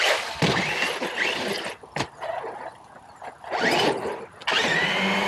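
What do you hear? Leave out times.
Brushless electric motor of a Traxxas Sledge RC monster truck whining, its pitch rising and falling with the throttle.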